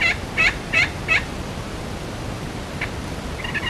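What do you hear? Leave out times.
Turkey yelping.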